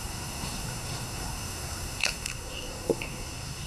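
Nail polish bottle and brush being handled: one sharp click a little over two seconds in and a fainter tap about a second later, over a faint steady hiss.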